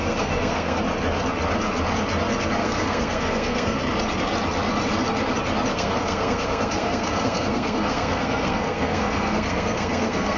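Semi-trailer landing gear being hand-cranked, its crank gearbox rattling steadily and evenly over a low hum.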